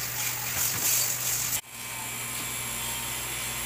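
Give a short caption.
Steady low hum of an electric oven's fan running, with faint steady tones over it.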